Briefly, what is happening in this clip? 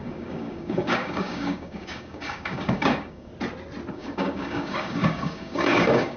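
Rummaging in a wooden kitchen drawer: scattered light knocks and rustles.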